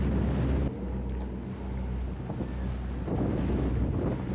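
Motor boat underway: steady low engine drone under water rushing past the hull and wind buffeting the microphone. The sound drops a little about a second in, and the water wash swells louder again in the second half.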